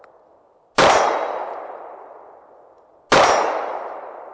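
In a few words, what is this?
pistol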